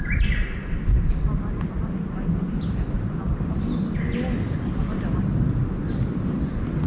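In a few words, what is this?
songbird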